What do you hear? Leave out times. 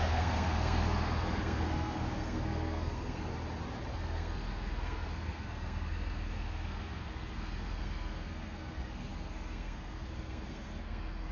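Diesel train running through the station.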